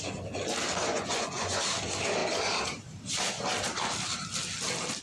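Small cardboard box being opened by hand: cardboard rubbing and scraping in uneven spells, with sharper scrapes about a second in and a little past three seconds.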